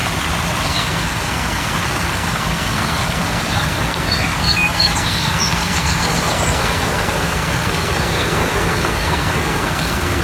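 Steady splashing hiss of a pond's spray fountain with a low hum underneath, and short high bird chirps every second or two, including a brief quick trill near the middle.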